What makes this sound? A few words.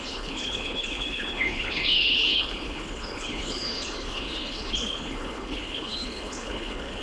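bird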